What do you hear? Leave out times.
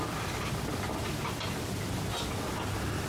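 Scattered small clicks and taps at uneven intervals from fingers working a glued bone nut into the nut slot of a resonator guitar neck.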